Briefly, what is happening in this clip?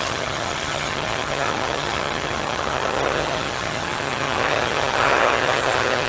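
Twin-engine Airbus A330 airliner landing.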